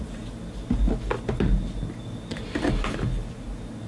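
Hands handling a small cardboard trading-card box as it is taken off a stack and opened: short clicks and taps in two clusters, one about a second in and one around three seconds in.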